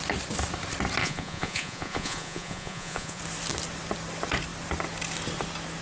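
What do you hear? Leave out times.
Pond slider turtle walking in a dry plastic tank.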